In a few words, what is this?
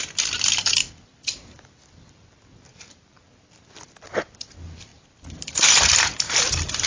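toy cars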